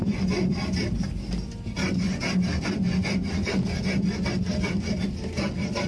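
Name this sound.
hand saw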